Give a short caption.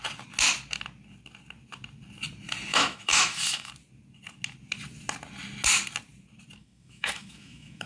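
Kitchen knife chopping through sticks of coloured chalk on a wooden board.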